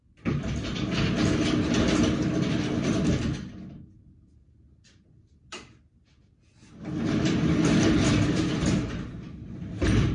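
A sliding door running twice, each time for about three seconds, with a short click between and a heavy thump near the end.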